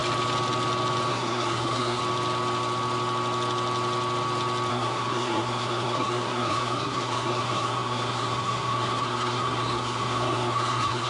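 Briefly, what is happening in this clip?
Milling machine running steadily while its cutter takes a flattening pass across a cast aluminum part: an even motor hum with a steady whine over it.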